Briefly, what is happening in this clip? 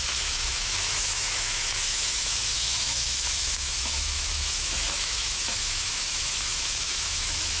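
Masala-coated Indian mackerel (ayala) frying on a flat iron pan, a steady hiss of sizzling oil.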